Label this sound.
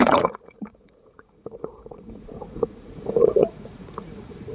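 water splashing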